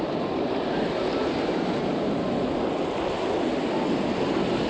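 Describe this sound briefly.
Shallow surf washing and foaming in the shallows: a steady rushing noise.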